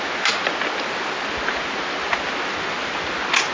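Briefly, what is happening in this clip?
.338 Lapua Magnum rifle being loaded by hand: a series of sharp metallic clicks and clacks from the cartridge and action.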